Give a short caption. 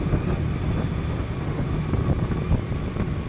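Honda Gold Wing's flat-six engine running steadily at road speed, with wind rushing over the bike-mounted camera's microphone.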